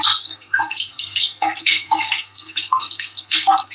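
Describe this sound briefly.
Water dripping and trickling from a wall tap while a cat laps at it: a quick, irregular run of small wet drips and licks.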